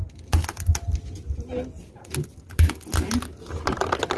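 A mobile phone's plastic casing and glass screen cracking and crunching under a slowly rolling car tyre: a string of sharp cracks in several clusters, the screen shattering.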